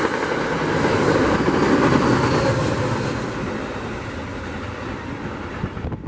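NJ Transit diesel push-pull train of Comet coaches and a GP40PH-2B locomotive passing close by at speed. Wheel and rail rumble and diesel engine hum swell to a peak about one to two seconds in, then fade. The sound cuts off suddenly near the end to a much quieter scene with scattered ticks.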